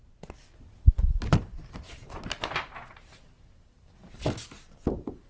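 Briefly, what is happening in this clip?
A hardcover picture book being handled: paper rustling and a few light knocks.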